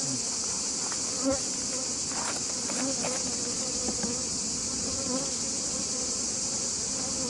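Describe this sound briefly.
Honeybees buzzing around an open hive during a frame inspection, a wavering low hum, over a steady high-pitched drone.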